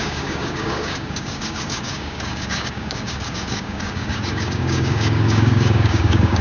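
Road-work noise: scraping and rasping with many small clicks, joined about five seconds in by a low rumble that grows louder.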